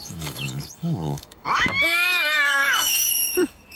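A man's low mumbling, then a loud, wavering cat yowl lasting about a second, ending in a brief high squeal.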